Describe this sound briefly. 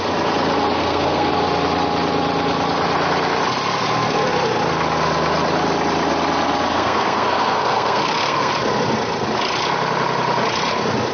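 Sonalika DI 745 III tractor's diesel engine running steadily up close.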